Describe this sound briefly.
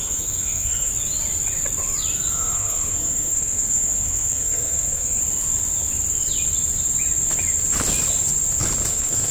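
Steady high-pitched insect drone, with short bird chirps scattered throughout.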